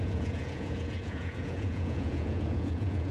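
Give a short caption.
Two freight trains passing on a double-track line: an intermodal trailer train rolling away into the tunnel while a double-stack container train comes out toward the listener, with loud, steady rolling rumble and wheel noise.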